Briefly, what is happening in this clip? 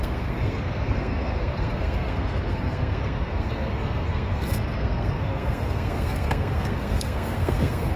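Steady outdoor riverside ambience: a constant rushing noise with a deep rumble, typical of a wide river flowing below a dam.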